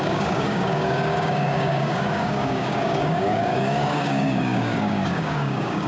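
Yamaha 9.9 outboard motor running, revved up once and back down about midway. It is being test-run after a new water-pump impeller and lower-unit rebuild, with the cooling-water tell-tale now flowing strongly.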